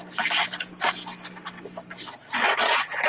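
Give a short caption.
Cardstock being unfolded and handled: short, irregular rustles and scrapes as the sheets slide against each other and the cutting mat.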